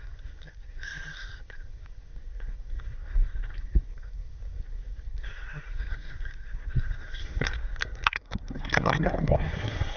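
Shallow river water sloshing and splashing against a half-submerged action camera, with a low rumble of water on the housing. Near the end comes a cluster of sharp splashes as the camera goes under, followed by muffled underwater noise.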